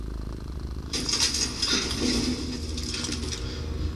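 Domestic cat purring close to the microphone, a steady low rumble. A scratchy rustle, like fur rubbing over the microphone, joins it about a second in and fades out near the end.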